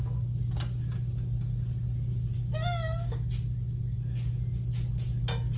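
A cat meows once, a short wavering call about two and a half seconds in, over a steady low hum. A few light clicks from the plastic spatula against the pan come through around it.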